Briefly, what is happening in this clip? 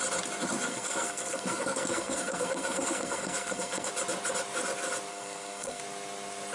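Acetone-soaked cotton swab scrubbing back and forth over a bare solder pad on a circuit board, cleaning it.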